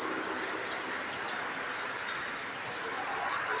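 Steady, high-pitched drone of insects, one unbroken tone that never pauses.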